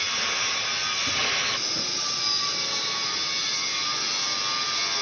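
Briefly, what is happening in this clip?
Cooling fan of a stud welding machine running inside its open cabinet: a steady rush of air with a faint steady tone through it.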